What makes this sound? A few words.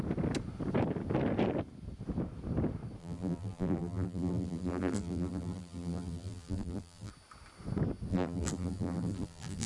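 rustling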